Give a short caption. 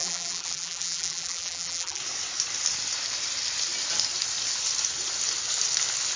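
Chicken pieces and chopped onions sizzling in oil in a frying pan, the sizzle growing gradually louder.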